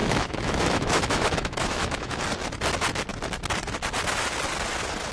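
Strong wind buffeting the camera microphone in loud, irregular gusts.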